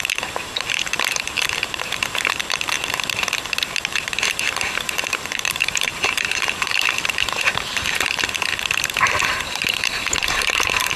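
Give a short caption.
Underwater sound on a scuba dive.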